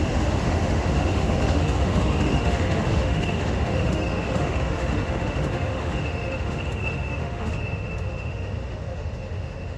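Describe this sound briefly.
A pair of Class 20 diesel locomotives, each with an English Electric eight-cylinder engine, running past together.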